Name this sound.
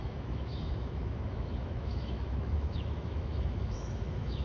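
bird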